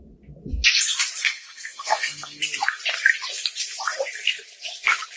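A short animal sound at the very start, then water splashing and dripping as a beaver moves about in a shallow stream, with a sharp splash a little before the end.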